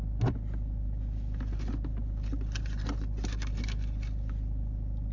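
Short plastic and metal clicks and knocks as a car's gear selector knob is pushed back onto its lever: one sharp knock about half a second in, then a cluster of clicks around the middle. Under them runs the steady low hum of the idling engine.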